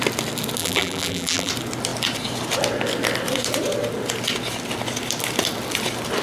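Gloved hands wrapping Fiber Fix repair wrap around a homemade fishing rod's handle, making scattered soft crinkles and crackles, several a second.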